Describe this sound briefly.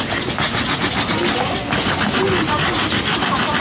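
A cloth rubbed quickly back and forth over a rubber inner tube, wiping the area around a puncture dry before it is patched.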